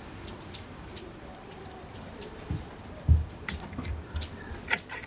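Manual pin-vise micro drill with a fine HSS twist bit, turned by hand into the thin aluminium wall of a drink can: faint, irregular scratchy ticks and clicks as the bit cuts and the can is handled, with a soft low bump a little past halfway.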